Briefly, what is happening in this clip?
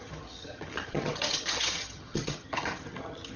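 Plastic wrap being cut and peeled off a sealed Topps Five Star baseball card box.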